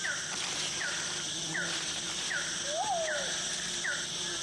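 Rainforest night chorus: a short falling chirp repeats about every three-quarters of a second over a steady insect hiss, with one lower call that rises and falls about three seconds in.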